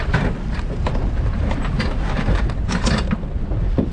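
Heavy wind rumble buffeting the microphone on a small open boat in choppy water, with a scatter of splashes and sharp knocks from gear being hauled in over the side.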